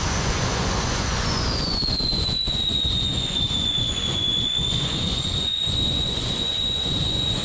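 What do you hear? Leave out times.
Jet car's turbine engine heard from inside the cabin: a loud high whine over a steady rush.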